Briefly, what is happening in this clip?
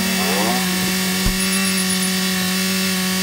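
Mazda CX-5's four-cylinder engine starting up, briefly rising to a high fast idle.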